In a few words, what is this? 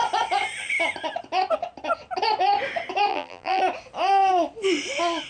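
baby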